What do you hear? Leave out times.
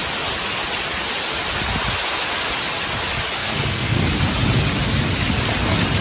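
Heavy thunderstorm rain pouring steadily.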